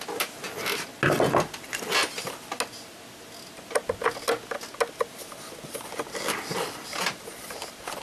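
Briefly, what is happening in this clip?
Small clicks and scrapes of a screwdriver tightening the small screws that mount a steel gearbox into a metal RC tank chassis, with hands handling the parts.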